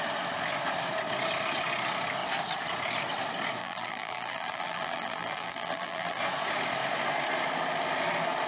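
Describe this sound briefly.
Kubota farm tractor's diesel engine running steadily while it drives and works its hydraulic sugarcane grab loader.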